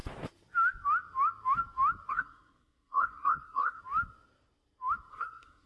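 A person whistling in short, quick rising chirps in three runs (six, then four, then two), about four a second, calling on the dogs. A single low thump comes just before the first run.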